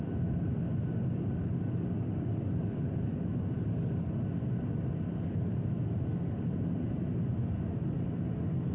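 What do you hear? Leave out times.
Steady cabin noise inside a Boeing 737-800 in flight: the even hum of its CFM56-7B turbofan engines and the rush of air past the fuselage, heard from a window seat beside the engine.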